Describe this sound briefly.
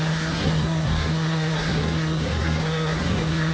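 Lazair ultralight's twin two-stroke engines running steadily in level flight, a loud even drone, with wind buffeting the microphone in the open cockpit as an uneven low rumble.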